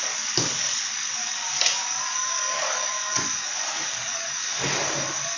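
A few light knocks and clatters of cookware being handled, about four in all, over a steady hiss with a faint high whine.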